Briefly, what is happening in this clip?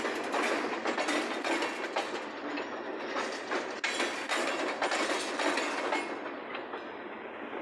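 Freight train rolling past, its steel wheels clacking over rail joints in a steady, uneven run of clicks over a continuous rolling rumble.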